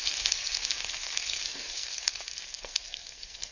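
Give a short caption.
Sliced onions sizzling and crackling in hot oil in a steel kadhai, easing off a little as they fry.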